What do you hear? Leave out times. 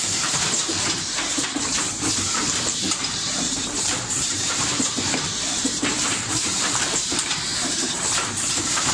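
Automatic rigid box making line (gluing, corner pasting, positioning and box wrapping) running continuously: steady machine noise with a dense, irregular clatter of short clicks and knocks over a constant high hiss.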